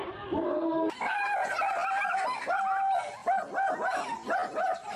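A dog barking and yelping in a rapid run of high, pitched calls, about three a second, starting about a second in, with a lower, shorter bark or growl just before.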